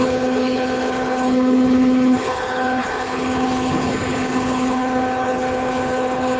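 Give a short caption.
CNC router spindle running a small end mill through a steel mould block: a steady hum at one constant pitch, with overtones that come and go, over the hiss and chatter of the cut.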